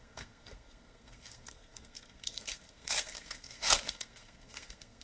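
Football trading cards being slid and flicked against one another as a stack is sorted by hand: a string of short swishes and snaps, the loudest about two and a half and three and a half seconds in.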